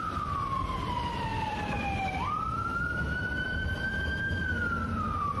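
Fire truck siren on a six-wheeled crash tender, a slow wail over steady low noise. It falls for about two and a half seconds, sweeps quickly back up, holds, and falls again near the end.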